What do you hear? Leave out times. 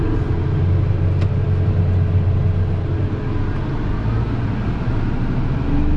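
Case IH tractor running steadily under way, pulling a working John Deere round baler, heard from inside the tractor cab.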